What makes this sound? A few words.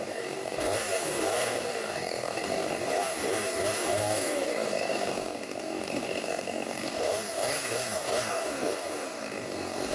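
chainsaw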